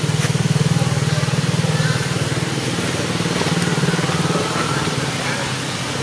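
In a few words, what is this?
engine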